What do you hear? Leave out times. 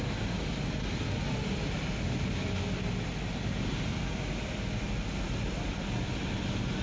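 City street traffic.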